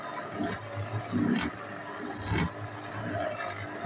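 Electric stand mixer running, its dough hook kneading a stiff dough in a steel bowl: a steady motor hum with irregular knocks as the dough is thrown around the bowl.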